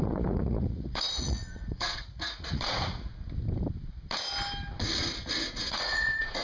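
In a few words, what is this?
gunshot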